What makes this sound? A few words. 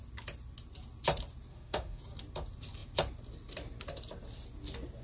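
chain sharpener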